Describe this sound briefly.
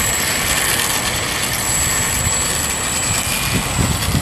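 Electric RC airplane's brushless motor (Power 32) and propeller whirring steadily as the model taxis out on the ground.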